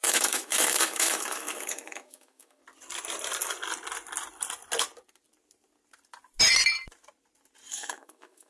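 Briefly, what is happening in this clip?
Hard plastic toys handled on a tabletop: scattered clicks, clinks and rattles.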